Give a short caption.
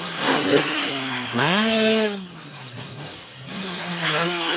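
2003 Suzuki RM125's single-cylinder two-stroke engine revving up and down under throttle.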